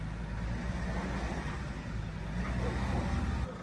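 Van engine running under load, getting louder about two and a half seconds in as it works to free an ambulance stuck in mud. The sound drops off suddenly shortly before the end.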